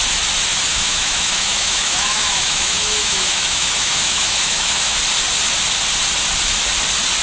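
Steady rushing hiss of a small waterfall pouring down a rock face into a river pool.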